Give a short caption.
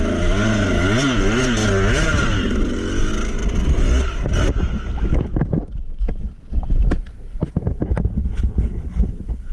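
KTM 200 EXC two-stroke single-cylinder dirt bike engine revving up and down hard under load on a steep climb.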